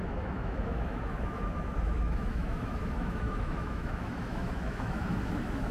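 Downtown street traffic: a steady low rumble of passing vehicles, getting a little louder about two seconds in.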